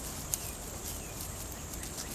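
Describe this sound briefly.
Nine-banded armadillo rooting through dry leaf litter and grass: irregular rustling and crackling of leaves.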